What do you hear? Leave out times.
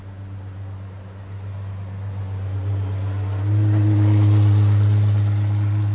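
De Tomaso P72's engine starting: a small click.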